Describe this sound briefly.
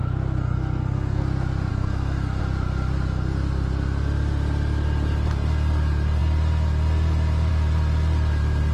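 Motorcycle engine pulling two riders up a very steep hill road, running steadily under load. Its note shifts in pitch.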